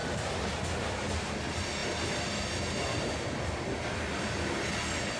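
Coal hopper cars of a long freight train rolling past, a steady loud rumble and clatter of steel wheels on the rails.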